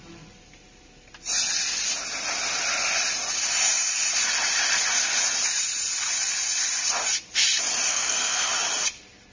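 Compressed-air blow gun hissing as it blows drilling dust off a freshly drilled door panel: one long blast starting about one and a half seconds in, a brief break, then a shorter second blast that cuts off suddenly near the end.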